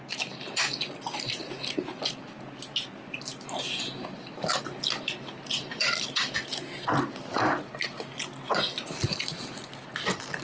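Close-up eating sounds: a man chewing and smacking on mouthfuls of ahi poke and rice, with irregular wet clicks and a few sharper smacks about seven and seven and a half seconds in.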